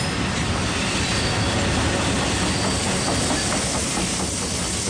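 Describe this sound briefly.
Double-stack intermodal container well cars rolling steadily past: a continuous rumble and clatter of steel wheels on rail.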